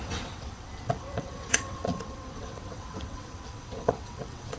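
Small metal parts of a Tecumseh carburetor clicking and tapping together as it is put back together by hand: a handful of light, scattered clicks, the sharpest about two seconds in and again about four seconds in.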